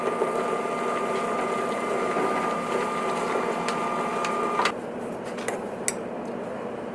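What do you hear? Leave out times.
Steady mechanical hum with a steady high whine, with light metallic clicks from a ladle working in a stainless stockpot of soup.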